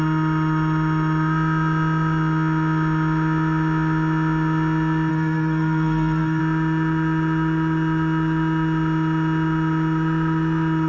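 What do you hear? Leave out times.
Finwing Penguin RC plane's electric motor and pusher propeller whining at a steady throttle in flight: a constant pitched drone with many overtones.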